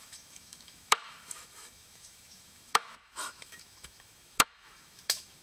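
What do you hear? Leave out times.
Cleaver chopping a snake into pieces on a wooden chopping block.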